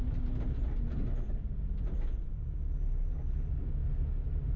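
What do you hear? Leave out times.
City bus engine and cab noise heard from the driver's seat as the bus slows and stops at traffic lights.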